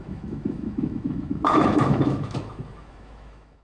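A bowling ball rolling with a low rumble, then crashing into the pins about one and a half seconds in. The pins clatter for about a second and die away.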